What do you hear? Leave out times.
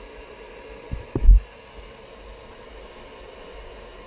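Steady fan-like hiss with a faint hum underneath, broken by a few low thumps.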